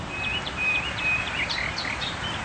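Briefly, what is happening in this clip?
Wild birds calling outdoors: many quick high chirps and trills over a steady background hiss.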